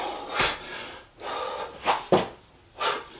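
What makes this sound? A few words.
breathing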